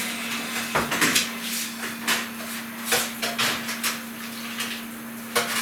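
Dishes and utensils knocking and clinking in a kitchen sink during hand washing-up: a scattering of sharp knocks, over a steady low hum.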